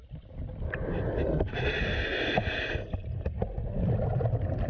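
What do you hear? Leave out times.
Scuba regulator breathing heard underwater.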